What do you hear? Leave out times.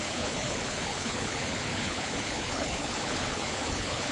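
Heavy rain pouring down, a steady, even hiss of rainfall.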